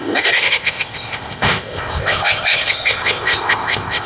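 A person's high-pitched voice making short, quick, wavering cries: a brief bout near the start and a longer rapid run from about halfway through.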